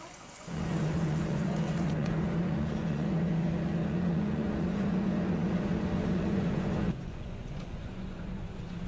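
A vehicle running with a loud, steady low drone that starts suddenly about half a second in and cuts off abruptly about seven seconds in, leaving a quieter steady rumble.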